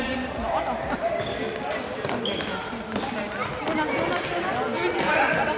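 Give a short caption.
Indoor youth football in a sports hall: shouting voices echo around the hall while the ball is kicked and bounces on the hard floor, with brief high-pitched squeaks scattered through.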